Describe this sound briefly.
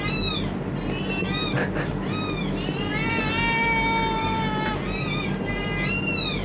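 Kitten mews played back from a recorded sound file.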